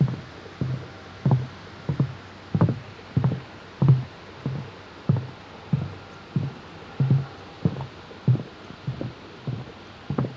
Ulflingen, Luxemburg - Nature path Cornelys Millen, wooden pathway
Auf den Naturpadweg Cornelys Mllen auf einem geschwungenen Weg mit Holzbohlen der hier über und durch ein Feuchtbiotop führt das von zwei Gattern begrenzt ist. Der Klang der Schritte auf den Holzbohlen.
On the nature path way Cornelys Millen on a curved path with wooden planks that leads over and through a wetland biotope. The sound of the steps on the planks.